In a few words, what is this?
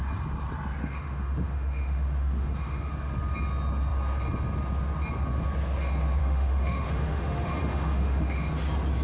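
freight train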